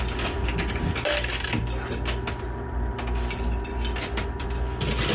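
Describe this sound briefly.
Quarters being fed into a coin pusher arcade machine, clinking and clattering onto the metal playfield and against other coins, in frequent clusters of clinks.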